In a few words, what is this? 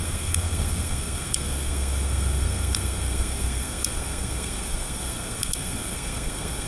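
computer mouse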